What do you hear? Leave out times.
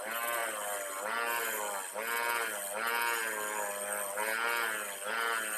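Bench grinder (Powertec PT-305) spinning a wire brush wheel against a rusty Honda CD-70 front brake hub to strip rust.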